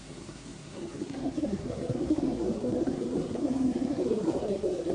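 Underwater bubbling and gurgling of a scuba diver's exhaled air, swelling about a second in and loudest in the middle.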